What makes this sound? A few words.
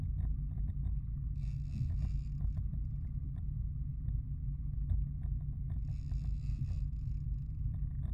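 boat engine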